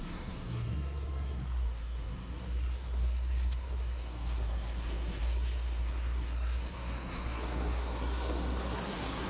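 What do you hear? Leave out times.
Street traffic on rain-wet pavement.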